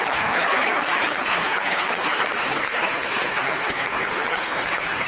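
Spectators applauding in a table tennis hall right after a point ends, a dense clapping that eases off slightly toward the end.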